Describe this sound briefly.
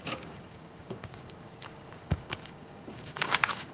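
Handling noise at a pulpit microphone as a tablet in a case is picked up and moved: a few soft taps and a low bump.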